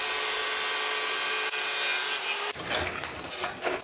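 Handheld angle grinder cutting through metal at a scooter's rear wheel hub: a steady whine with a hiss of the disc on steel. It cuts off about two and a half seconds in, followed by a few knocks and rattles.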